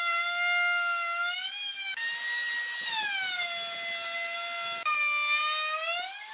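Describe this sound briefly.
A high-speed electric power tool motor whining loudly.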